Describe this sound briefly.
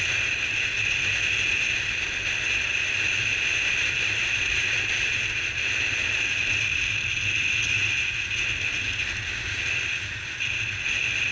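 Honda CBR125R motorcycle's single-cylinder engine running steadily under way, mixed with wind rushing past the bike-mounted camera.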